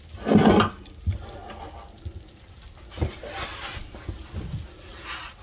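A heavy enamelled cast-iron pot clunking and scraping on the stovetop about half a second in, followed by a few light knocks and soft rustling.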